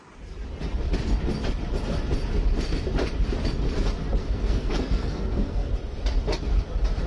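Passenger coach of a diesel-hauled express train running at speed, heard from its open doorway: a heavy rumble with the wheels clacking irregularly over rail joints. The noise comes up sharply within the first second.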